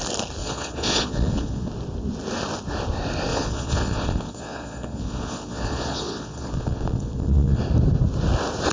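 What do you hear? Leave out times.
Shoes and a golf iron rustling through long, dry dune grass as the golfer settles over a ball in thick rough.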